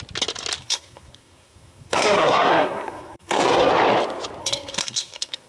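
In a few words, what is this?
gunshot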